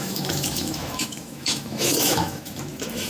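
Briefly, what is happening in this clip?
Soft, wet squishing and smacking of a hand mixing rice and chicken curry on a plate, with chewing, in short irregular clicks.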